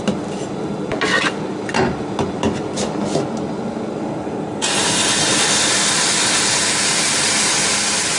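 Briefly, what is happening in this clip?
Wooden spatula scraping and knocking against a frying pan as a pancake is flipped, with a few sharp knocks.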